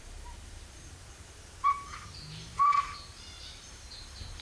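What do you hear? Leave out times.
A toddler blowing a wooden flute: four separate single notes, all at about the same pitch.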